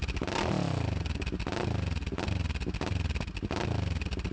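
Kawasaki Ninja 650's parallel-twin engine through an Akrapovic carbon-fibre slip-on exhaust, idling and revved in several quick throttle blips, each rising sharply and falling back to idle.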